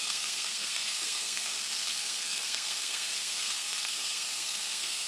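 Bacon sizzling in a frying pan, a steady even hiss.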